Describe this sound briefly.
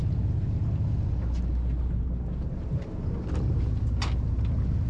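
Sportfishing boat's engine running, a steady low rumble, with wind on the microphone and occasional clicks and knocks.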